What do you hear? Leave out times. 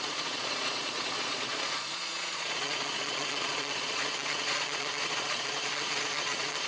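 DeWalt 20V cordless pole saw's electric motor and chain cutting steadily into a thick log under heavy load: a steady motor whine over the rasp of the chain through wood, sounding hard pressed.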